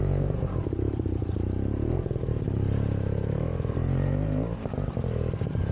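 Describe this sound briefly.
Vintage trials motorcycle engine running with the throttle repeatedly opened and closed, revs rising and falling.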